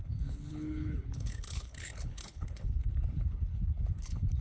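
A cow moos once, a single call of about a second starting about half a second in, over steady wind rumble on the microphone.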